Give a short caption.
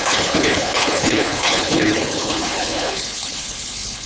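Squid stir-frying in a large wok over a gas burner.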